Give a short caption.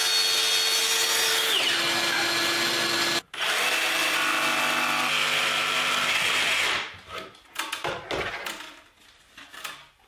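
Kreg track saw running along its aluminium guide rail, cutting through 3/4-inch plywood: a steady motor whine with cutting noise.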